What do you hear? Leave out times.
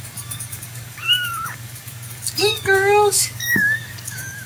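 Almost four-week-old Persian kittens mewing.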